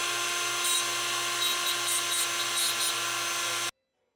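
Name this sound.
rotary tool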